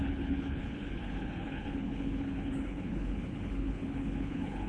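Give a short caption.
Bombardier Innovia ART 200 train heard from inside the car while running: a steady wheel rumble with a low hum from its linear induction motor propulsion.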